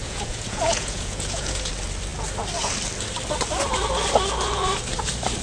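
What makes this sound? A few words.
chicken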